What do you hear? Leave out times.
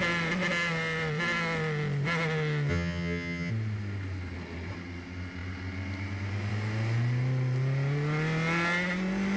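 Formula 3 car's engine heard onboard. It first slows and downshifts.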